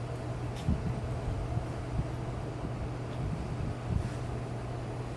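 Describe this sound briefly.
Steady low hum and rumble of distant vehicle engines.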